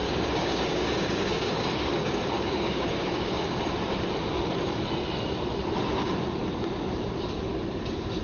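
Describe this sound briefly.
A Moscow Metro train running along the station platform.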